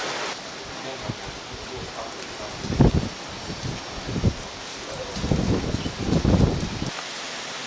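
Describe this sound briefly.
Outdoor ambience.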